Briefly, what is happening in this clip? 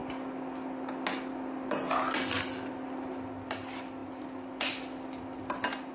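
Water poured into a hot steel pan of roasted semolina and tempering sizzles loudly.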